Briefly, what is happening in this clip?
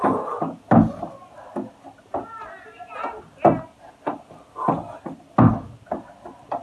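Irregular knocks and thumps of hands, feet and body on wooden decking during push-ups and squat jumps, with bursts of a man's hard breathing in between.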